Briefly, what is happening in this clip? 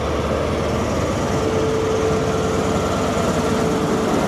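Class 43 HST power car's MTU diesel engine idling with a steady low hum.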